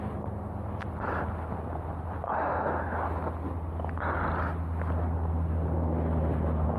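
A steady low engine hum that grows a little louder toward the end, with two brief rushes of passing vehicles a few seconds in.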